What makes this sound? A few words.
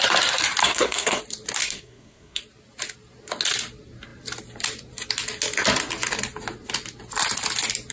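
plastic bag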